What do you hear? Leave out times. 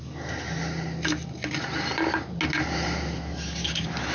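Plastic chainsaw handle and fuel-tank housing being handled, rubbing with a few light knocks.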